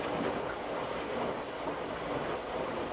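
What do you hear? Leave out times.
Electrolux front-load washer drum turning and tumbling a wet moving blanket on the heavy duty cycle, with irregular knocks as the load falls.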